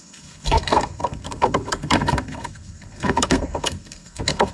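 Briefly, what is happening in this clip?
Close handling noises.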